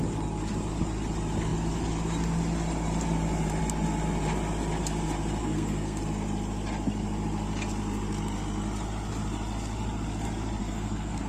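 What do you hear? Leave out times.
Kubota tractor's diesel engine running steadily under load while pulling a three-bottom reversible mouldboard plough through dry soil.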